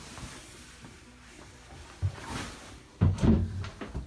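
A door or hinged panel being opened or shut: a light knock a little after two seconds, then a loud thump about three and a half seconds in.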